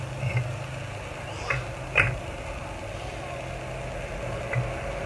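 Red clay bricks knocking against each other as they are picked up and stacked by hand: a few short, sharp clinks, the loudest about two seconds in and just before the end. Under them runs a steady low hum like an idling engine.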